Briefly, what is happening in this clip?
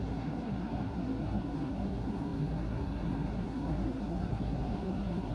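JCB 3DX backhoe loader's diesel engine running steadily at working speed.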